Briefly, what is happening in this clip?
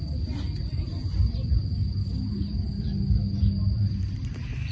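Rural outdoor ambience: a steady high-pitched insect drone over a low rumble.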